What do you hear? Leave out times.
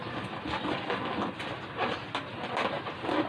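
Inflated latex balloons squeaking and rubbing against each other as they are twisted together by hand, in short irregular squeaks and taps.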